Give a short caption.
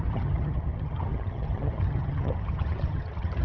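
Steady rushing noise of wind on the microphone mixed with river water around a boat drifting downstream.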